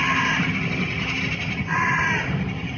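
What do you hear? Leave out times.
Crow-family birds cawing.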